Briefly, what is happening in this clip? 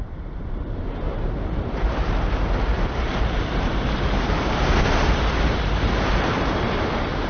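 Airflow buffeting a wing-mounted camera's microphone on a hang glider in flight.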